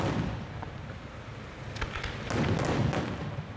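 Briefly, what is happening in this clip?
Aerial firework shells from the St. Mary Fireworks Factory of Malta bursting in a display.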